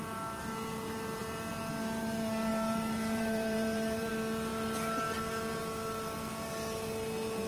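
CNC vibrating-knife leather cutting machine running while it cuts a leather hide: a steady hum with higher whining tones that come and go.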